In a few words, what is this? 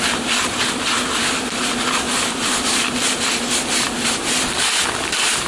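bark spud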